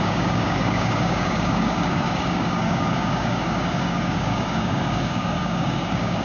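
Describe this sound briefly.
Mini combine harvester running steadily while it cuts and threshes the standing crop: a constant engine drone over the clatter and rush of its cutting and threshing gear.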